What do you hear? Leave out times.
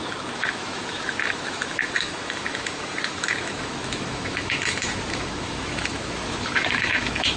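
Ice cubes in a tall glass crackling and popping as hot coffee from a moka pot is poured over them: faint, irregular sharp cracks.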